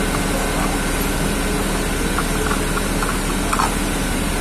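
Steady low mechanical hum, with one brief faint click about three and a half seconds in.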